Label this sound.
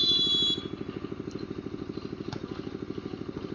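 referee whistle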